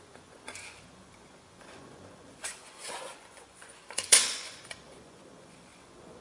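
Steel scriber scratching marking-out lines on aluminium sheet along a steel rule: a few short scraping strokes, the loudest and sharpest about four seconds in.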